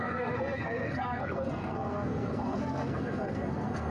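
A horse whinnying: a high, wavering call a little over a second long that breaks up at its end, over the chatter of voices.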